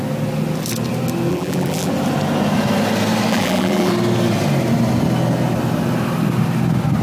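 A car passes by, its noise swelling to a peak midway and then fading, over a steady low hum. A few sharp handling clicks come between about a half and one and a half seconds in.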